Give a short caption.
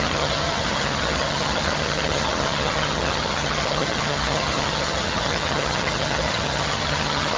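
Mountain stream, water running over stones in a steady rush.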